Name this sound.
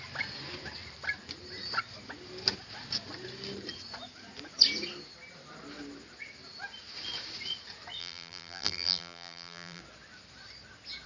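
pigeon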